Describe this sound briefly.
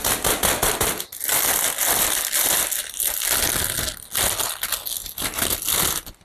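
Clear plastic sleeve wrapped around a potted plant crinkling and crackling as it is handled and pulled off. The crackling is dense and loud, broken by a few short pauses.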